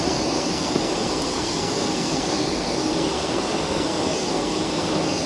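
Small jeweller's soldering torch flame hissing steadily while heating a solder joint on gold jewellery, its tone shifting slowly three times.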